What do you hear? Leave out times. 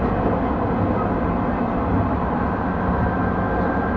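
EP2D electric multiple unit running along the line.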